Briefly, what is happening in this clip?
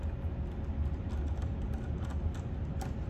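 Irregular light clicks and taps, about a dozen spread unevenly, as ferrule-tipped wires are handled and pushed into tool-free spring-clamp terminal blocks on a control panel. A steady low hum runs underneath.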